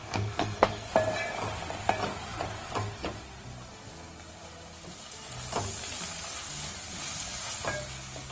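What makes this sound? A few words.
frying onions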